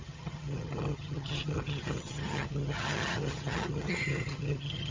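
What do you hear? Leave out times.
Ginger domestic cat purring right up against the microphone, a steady pulsing low rumble.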